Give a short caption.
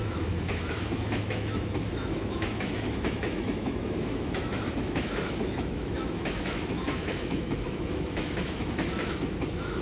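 A D19E diesel-electric locomotive hauling a passenger train through a level crossing: a low engine drone as the locomotive comes through.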